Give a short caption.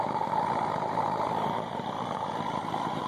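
Air compressor running steadily while it supplies air to a homemade waste-oil burner that is firing.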